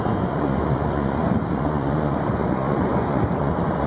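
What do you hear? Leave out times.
Steady wind rush and road rumble from a moving car pacing the train, without changes or distinct knocks.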